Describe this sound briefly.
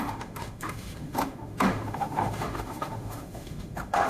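Screwdriver working the screws of the analyzer's metal chamber bracket: scattered light clicks and knocks of metal on metal.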